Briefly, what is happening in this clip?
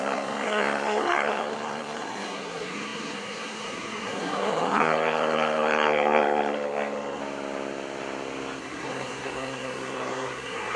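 An SNJ-5 Texan's Pratt & Whitney R-1340 nine-cylinder radial engine and propeller running hard through aerobatic manoeuvres.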